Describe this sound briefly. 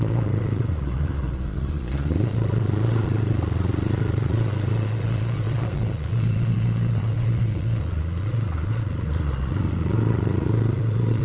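Honda CB500X's parallel-twin engine running under load on a steep dirt climb.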